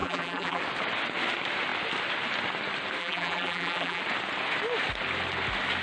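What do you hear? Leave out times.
Hailstorm: hailstones pelting down steadily, a dense patter of many small hits.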